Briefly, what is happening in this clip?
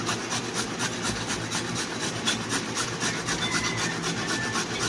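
Something is scraped back and forth across a flat metal hand grater in quick, even strokes.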